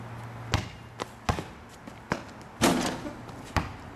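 A basketball being dribbled, bouncing about six times at uneven intervals, with a louder, longer thud about three seconds in.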